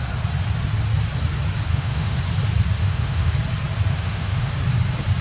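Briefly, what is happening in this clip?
Steady high-pitched drone of insects in the trees, unbroken throughout, over a constant low rumble.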